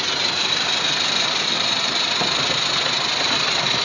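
Steady, loud hiss of steam escaping from a small live-steam model locomotive being fired up for a test run.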